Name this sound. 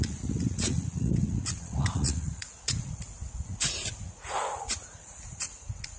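fire starter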